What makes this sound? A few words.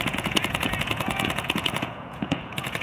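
paintball marker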